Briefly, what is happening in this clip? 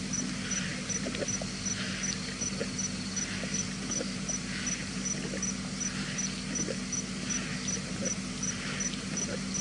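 Lioness licking her fur.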